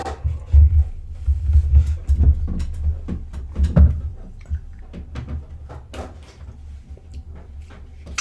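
Scattered low thumps and light knocks of people moving at a wooden table close to the microphone, with one sharper knock about four seconds in.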